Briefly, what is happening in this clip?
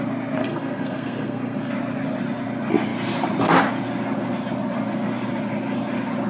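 Handling sounds from working with wires and a soldering iron at a wooden workbench.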